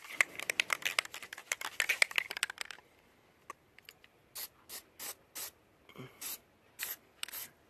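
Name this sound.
spray can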